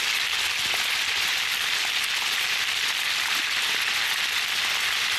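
Two chuck roasts searing in hot bacon grease in a Dutch oven, a steady sizzle with a few faint pops.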